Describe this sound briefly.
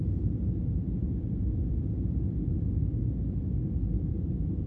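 Steady low rumble of jet airliner cabin noise, engine and airflow, heard inside the passenger cabin during the descent for landing.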